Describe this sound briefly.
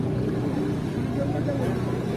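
Busy street ambience: steady traffic noise and the chatter of a crowd, with faint background voices.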